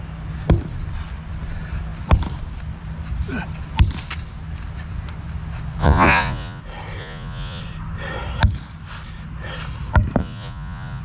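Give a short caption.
Sledgehammers striking the tops of wooden stakes, driving them into the ground.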